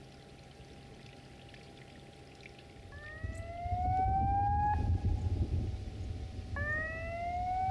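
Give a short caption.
A siren-like tone rising in pitch.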